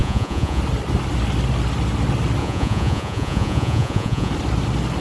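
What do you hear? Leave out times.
Ferry boat's engine running steadily under way, heard from on board: a constant low drone with an even rushing noise over it.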